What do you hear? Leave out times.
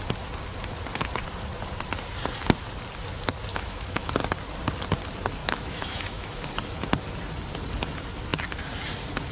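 Steady rain falling, with frequent sharp, irregular taps of drops landing close by.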